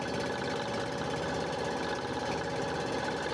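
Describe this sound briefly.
Small outrigger fishing boat's motor running steadily while the boat is underway.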